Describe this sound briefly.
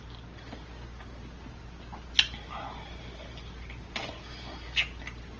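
Close-up mouth sounds of eating a honey barbecue rib.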